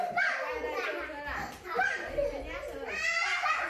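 Young children's excited voices, chattering and shouting while they play, with a loud high-pitched shout or squeal in the last second.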